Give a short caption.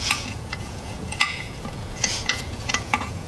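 Scattered clicks and light clinks of hands refitting hoses, clamps and connectors on a car engine's intake manifold.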